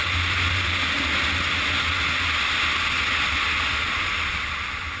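Loud wind rushing over the microphone of a camera on a moving motorcycle, with riding noise underneath. It eases off a little near the end.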